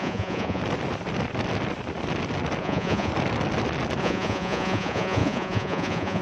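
Steady rush of wind on the microphone over the running noise of a passenger train at speed, heard from an open door of the moving train.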